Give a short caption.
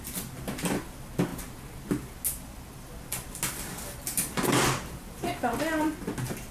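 Metal hockey card tins being handled and opened on a glass counter: scattered sharp clicks and knocks of tin and lid.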